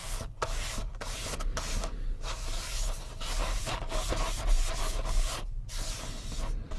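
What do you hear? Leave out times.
Flat bristle paintbrush stroked repeatedly over a paper journal page, laying down paint in a scratchy rubbing sound. A couple of sharp taps stand out.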